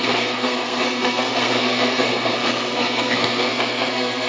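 Craftsman Atlas metal lathe running steadily, its tool bit taking a cut along a black steel pipe: an even motor-and-drive hum with the hiss of the cut.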